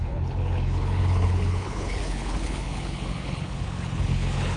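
A car engine and exhaust running at steady revs, a deep even drone that is loudest for the first couple of seconds and then eases off slightly.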